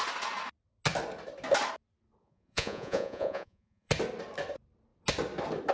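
Toy foam-dart blaster shots hitting stacked paper cups, five times in a row: each a sharp pop followed by the clatter of cups and a can knocked over, each cut off short.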